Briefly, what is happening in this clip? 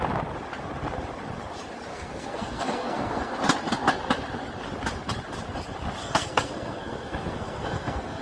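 Passenger train running at speed, its carriage wheels clattering over rail joints and points in sharp, irregular clicks above a steady rush of running and wind noise, heard from an open carriage window.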